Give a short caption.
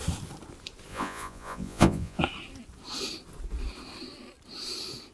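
Scrapes and clicks of a steel standing-seam roof flashing panel being handled and set in place by gloved hands.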